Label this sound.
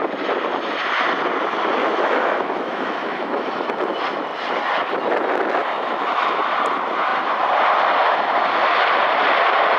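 jet airliner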